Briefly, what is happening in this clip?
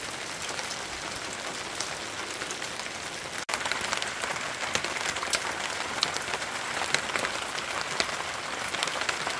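Rain falling steadily, with scattered single drops ticking.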